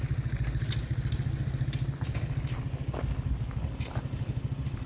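A motor vehicle engine running with a fast, even low throb that slowly fades, with a few faint light clicks over it.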